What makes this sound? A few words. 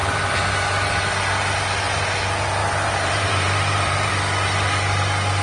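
combine harvester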